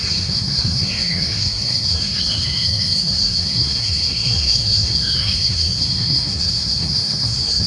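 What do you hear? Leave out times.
Steady, high-pitched drone of an insect chorus, with faint, scattered bird chirps and a low rumble underneath.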